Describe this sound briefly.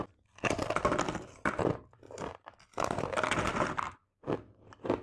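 Close-miked crunching of ice being bitten and chewed.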